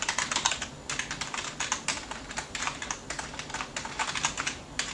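Typing on a computer keyboard: a quick, uneven run of key clicks as a command is typed.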